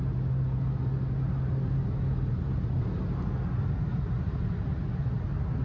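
Abarth's engine running at steady revs with tyre and road rumble, heard from inside the cabin while driving.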